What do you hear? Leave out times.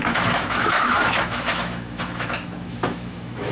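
Clinks and knocks of small objects being handled.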